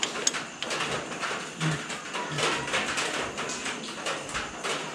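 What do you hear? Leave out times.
Small metallic clicks and taps from an Allen key working the mounting bolts of a metal heel-guard plate on a motorcycle, with birds calling in the background.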